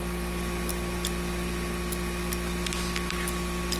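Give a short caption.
Homemade reed-switch electromagnet motor running.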